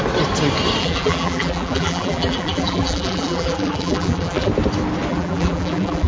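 Low, indistinct chatter of people's voices with a few soft knocks and clicks, like a microphone or objects being handled.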